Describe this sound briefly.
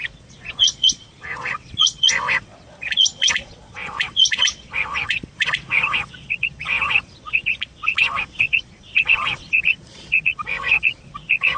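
Rain quail and common quail calling.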